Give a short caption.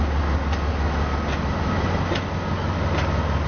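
Transnet Class 43GE diesel-electric locomotives approaching and passing close at low speed.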